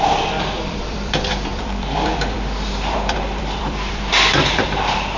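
A few scattered sharp knocks over a steady low hum in a workshop. The loudest is a pair of knocks about four seconds in, with single ones about a second in and near the end.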